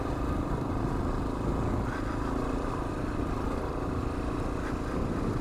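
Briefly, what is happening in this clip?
2022 Kawasaki KLR 650's single-cylinder engine running steadily through a Lexx slip-on exhaust as the bike is ridden along a dirt trail.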